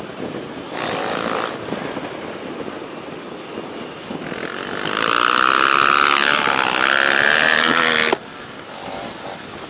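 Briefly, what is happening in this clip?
KTM 1290's V-twin motorcycle engine under way on a gravel road.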